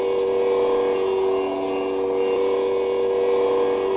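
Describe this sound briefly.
Lightsaber idle hum played by its Crystal Focus 4.31 sound board with the blade lit.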